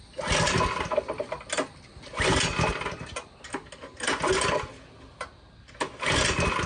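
Predator 212 single-cylinder four-stroke mini bike engine being pull-started four times, each pull a rattling whir of the recoil starter about a second long. The engine turns over but does not catch.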